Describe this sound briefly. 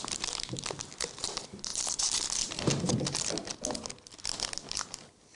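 A Magic.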